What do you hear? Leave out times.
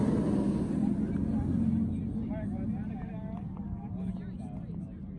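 Fury 325, a Bolliger & Mabillard steel giga coaster, roaring past as its train runs along the track.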